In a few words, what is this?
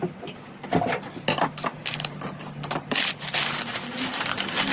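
plastic bag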